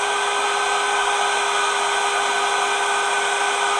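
DJI Air 2S quadcopter's propeller motors running at a steady high whine after spinning up, one held tone with a hiss of propeller wash over it.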